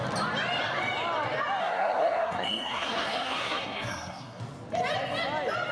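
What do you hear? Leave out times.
Volleyball rally in a gym: sharp slaps of the ball being hit, with players' and spectators' voices calling out and cheering over them.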